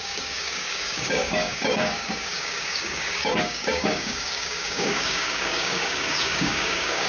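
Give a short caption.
Chicken and spice masala sizzling in an iron kadhai over a wood fire. A metal spatula scrapes and knocks against the pan again and again as it is stirred.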